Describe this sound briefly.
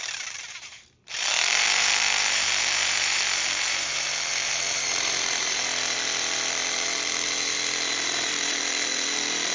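Handheld air body saw running with its reciprocating blade cutting a slot through a 3D-printed plastic riser.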